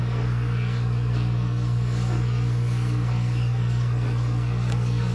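Hot air rework gun blowing steadily onto a surface-mount microcontroller chip, heating its solder to lift it off a TV mainboard: a constant low hum with a rush of air.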